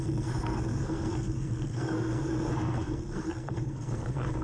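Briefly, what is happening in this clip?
Mountain bike riding along a dirt and gravel trail, heard from a camera on the front fork: loud steady tyre rumble and hum with rattle from the bike, and a faint wavering whine that comes and goes.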